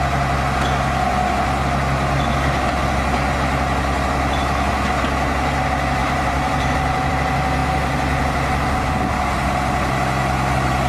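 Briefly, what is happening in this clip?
Diesel engine of a crawler excavator-based hydraulic piling rig working under changing load as it drives its tracks up onto a low-loader trailer, its note stepping up and down several times.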